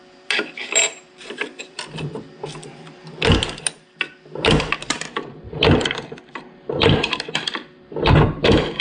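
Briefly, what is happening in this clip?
Homemade murrini cutter chopping a glass cane into murrini slices.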